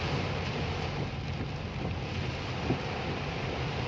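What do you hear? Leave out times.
Steady noise of heavy rain on a car, heard from inside the cabin as the car drives, with tyres swishing on the wet road and a low engine rumble underneath.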